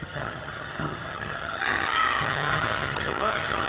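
Dodgeballs bouncing and knocking on a sports hall floor, a few separate knocks, echoing in the hall. From about two seconds in, players' voices call out over them.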